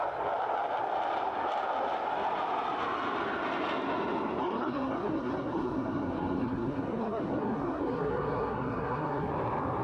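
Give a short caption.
Aermacchi AMX's single Rolls-Royce Spey turbofan in flight.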